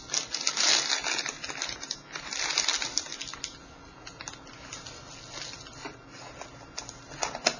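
Crinkling of plastic bag and bubble-wrap packaging being handled, dense for the first three seconds or so, then quieter handling of the cardboard box with a few sharp clicks, the sharpest near the end.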